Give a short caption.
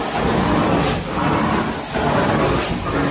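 Carpet-cleaning extraction wand pulling water from carpet under strong vacuum suction.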